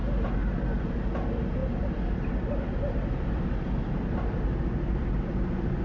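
SM42 diesel shunting locomotive running steadily as it approaches hauling a works train, a low engine drone whose note grows clearer near the end.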